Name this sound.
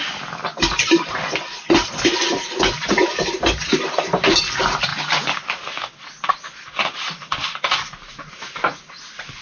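water pouring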